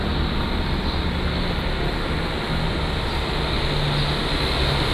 Minzu Rd., Jincheng Township - Walking in the Street
Walking in the Street, Traffic Sound
福建省, Mainland - Taiwan Border, 4 November 2014